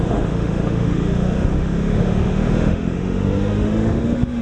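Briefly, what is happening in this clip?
Single-cylinder engine of a KTM Duke motorcycle heard from the rider's seat.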